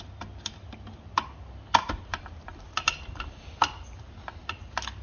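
Light, irregular clicks and taps as a screwdriver turns the adjusting screw of an emergency-brake warning-light switch on a steel parking-brake lever assembly, a few clicks a second, the loudest about two seconds in.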